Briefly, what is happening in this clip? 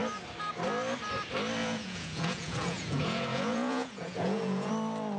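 Rally cars' engines revving hard as they run past one after another. The engine note climbs and drops again and again through gear changes and lifts, with short breaks and cracks between gears.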